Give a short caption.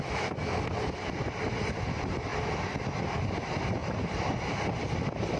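Circar Express passenger train running at speed, heard from inside a carriage by an open window: a steady rush of wheel and track noise mixed with wind buffeting the microphone.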